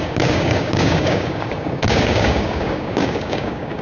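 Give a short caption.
Daytime fireworks fired from a barge.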